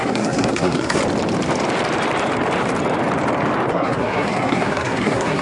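Loud, steady rush of wind buffeting the microphone of a moving vehicle, with engine and road noise beneath it.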